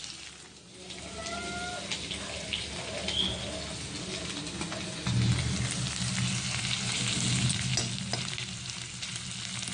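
Prawns and freshly added chopped onions sizzling in hot oil in a kadai, the prawns' water already cooked off so only the oil fries. A few sharp clicks come through as the mixture is stirred.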